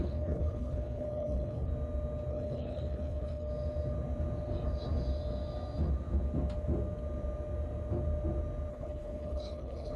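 Inside a locomotive cab while it runs along the track: a steady low rumble from the running gear and rails, with a steady high tone throughout and a few light clicks.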